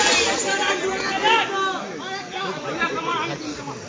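Several voices talking and calling over one another: the chatter of players and spectators around the ground, with no single clear speaker.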